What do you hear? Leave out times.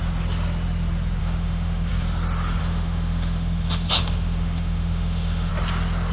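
Radio-controlled race cars lapping, their motors giving high whines that rise and fall as they pass, over a steady low hum.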